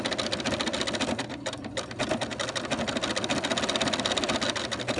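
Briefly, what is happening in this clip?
Domestic sewing machine stitching steadily at speed along the edge of an appliqué strip.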